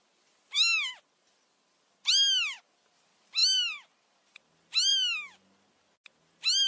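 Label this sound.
cat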